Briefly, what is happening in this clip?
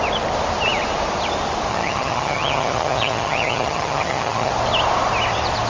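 Outdoor ambience: small birds chirping in short, quick notes over a steady background hiss.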